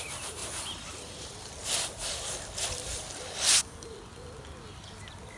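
A bare hand rubbing wet paint across a stretched canvas in sweeping strokes, each a soft swish, the loudest about one and a half and three and a half seconds in.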